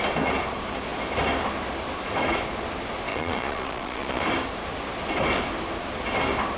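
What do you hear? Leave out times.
Front-loading washing machine in its wash cycle.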